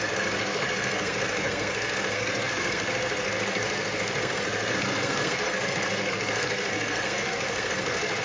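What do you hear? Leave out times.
ZSK multi-needle commercial embroidery machine running steadily at constant speed, stitching a design.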